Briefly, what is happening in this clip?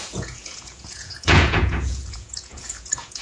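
A puppy crunching dry kibble from a stainless steel bowl: faint small crunches and clicks.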